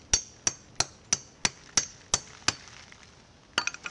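Hammer blows in a steady rhythm, about three a second, securing plastic sheeting to the sides of a planting bed; the blows stop about two-thirds of the way through. A short cluster of light clinks follows near the end.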